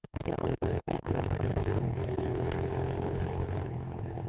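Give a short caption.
Lifan 163FML 200cc single-cylinder four-stroke engine in a Doodlebug minibike, revving up and easing off several times as the bike is ridden; the owner thinks it runs lean under load.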